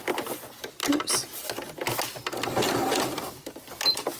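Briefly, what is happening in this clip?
Janome electric sewing machine stitching a long, wide zigzag to sew elastic onto a fabric strap binding.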